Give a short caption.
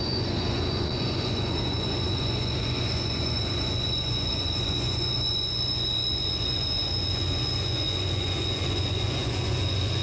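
Freight train's steel wheels squealing as a string of coal hopper cars rolls by on a tight curve.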